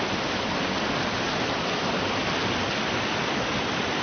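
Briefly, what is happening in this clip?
Whitewater rapids of a mountain stream rushing over rocks, a steady, unbroken sound of water.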